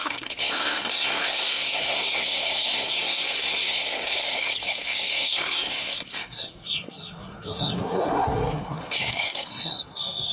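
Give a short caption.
Seeds pouring from a plastic jug through a cut-bottle funnel into a plastic-bottle bird feeder.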